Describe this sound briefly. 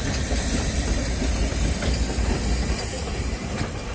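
Narrow-gauge steam locomotive and its carriages approaching and running past close by, the rumble growing louder.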